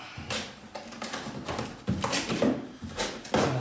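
A large cardboard box being opened by hand: the lid scraping and rustling as it is lifted off, with a few sharp knocks of cardboard.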